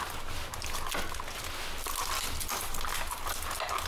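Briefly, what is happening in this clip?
Engine-bay wiring harness in ribbed plastic loom being pulled and shifted by gloved hands.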